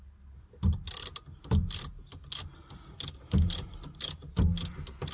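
Ratchet wrench clicking in repeated strokes as a bolt is tightened, starting about a second in, about one stroke a second.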